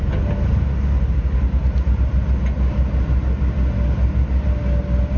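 Komatsu PC130F swamp excavator's diesel engine running as the machine moves on its tracks: a loud, low rumble that flutters rapidly.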